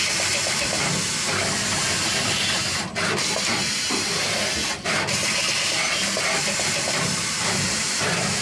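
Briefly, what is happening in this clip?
SMT pick-and-place machine running.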